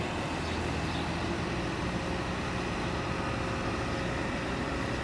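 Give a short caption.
Heavy diesel engine of a truck-mounted crane or heavy truck running steadily, with a constant low hum and a faint high whine above it.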